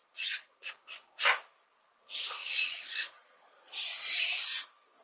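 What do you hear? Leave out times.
Felt-tip marker squeaking and scratching across flip chart paper: a run of quick short strokes.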